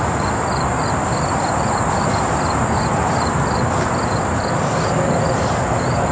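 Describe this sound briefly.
Outdoor summer ambience of insects.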